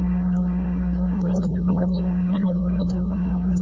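Steady electrical mains hum from the sound system: one strong low tone with a stack of fainter steady tones above it, unchanging throughout.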